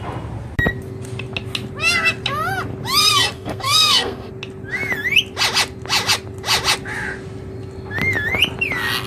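Indian ringneck parrot calling. A run of arching calls rises and falls in pitch, followed by harsh, rasping squawks and short rising whistles.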